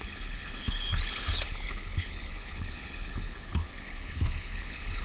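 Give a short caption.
Wind buffeting the microphone in low gusts, with scattered sharp knocks.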